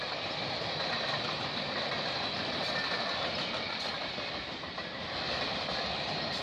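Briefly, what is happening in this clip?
Cars of a Canadian Pacific freight train (tank cars, covered hoppers, boxcars) rolling steadily past: a continuous rumble of steel wheels on rail with irregular clicks over the rail joints and a steady high-pitched tone on top.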